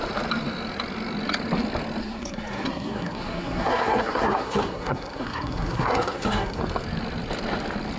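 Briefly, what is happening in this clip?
Mountain bike rolling fast down a dry dirt trail: Maxxis knobby tyres (Assegai front, DHR II rear) running over packed dirt and loose rock.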